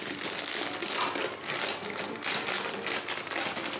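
Clear plastic bag crinkling as hands unwrap a coiled cable from it: irregular rustling with a few sharper crackles.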